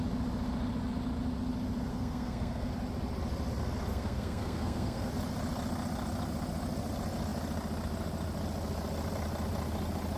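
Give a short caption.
2010 Detroit Diesel DD15 12.8-litre inline-six diesel engine idling steadily, heard close up in the engine bay.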